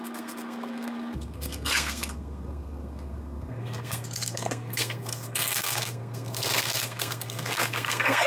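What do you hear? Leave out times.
Handling noise as a plastic lunchbox is packed into a fabric insulated lunch bag.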